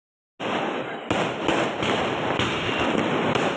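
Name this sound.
firecrackers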